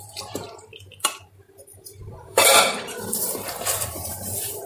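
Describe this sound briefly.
Steel spoon scraping and clinking against a steel mixing bowl while stirring jaggery syrup into rice flour.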